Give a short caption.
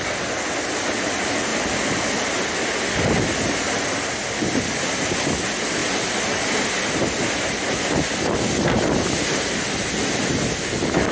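Derecho thunderstorm's high straight-line winds, with rain, making a steady loud rush.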